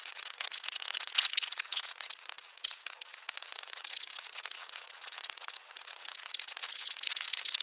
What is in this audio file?
Sound effects > Other
Water dripping [Pee dripping - Cum dripping]
We're seeking contributors!